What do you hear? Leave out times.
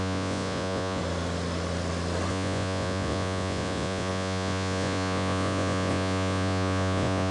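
Log skidder's diesel engine running with a steady hum.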